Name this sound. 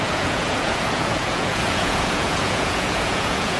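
rain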